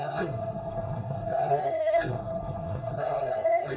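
A trainera coxswain's long held shout at the same pitch each time, three cries about a second and three-quarters apart in time with the crew's strokes, each dropping off at the end, over a steady rush of water and oar noise.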